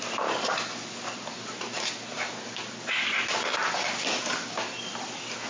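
Soft, scattered rustles and clicks of a picture book being handled and its pages turned, with a busier cluster about three to four seconds in.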